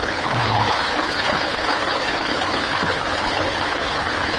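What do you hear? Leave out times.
Steady rain falling on a plastic tarp shelter.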